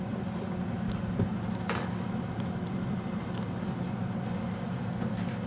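Electric food dehydrator's fan running with a steady hum, with a single sharp click about two seconds in.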